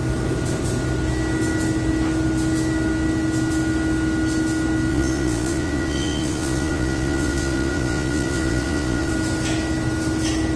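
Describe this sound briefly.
Ribbon blender powder mixer running with its trough empty: the electric motor and belt-driven ribbon agitator give a steady mechanical hum with scattered light clicks.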